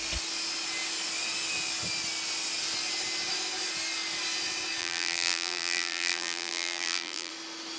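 Milwaukee M18 FUEL 7-1/4-inch sliding compound miter saw running and its blade bevel-cutting through a pressure-treated 2x6, a steady whine over rasping wood. Near the end the whine falls sharply in pitch as the blade spins down after the cut.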